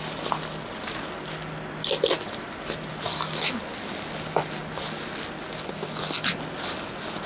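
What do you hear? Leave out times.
Plastic parcel wrapping being torn open and rustled by hand, crinkling and rustling with scattered sharp crackles as a bubble-wrapped cardboard box is pulled out.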